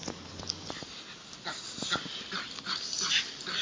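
Protection-training dog whining and wheezing in short high-pitched bursts that grow louder and more frequent through the second half. It is the sound of a dog worked up in drive, straining on its leash toward the decoy.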